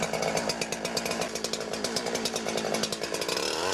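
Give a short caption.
Two-stroke chainsaw cutting a small V notch into a bent-over spring pole.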